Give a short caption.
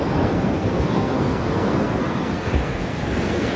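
Waves breaking and washing up on a sandy beach.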